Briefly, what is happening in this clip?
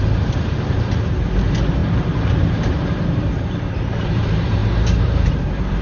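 Truck engine pulling steadily as the truck gets under way.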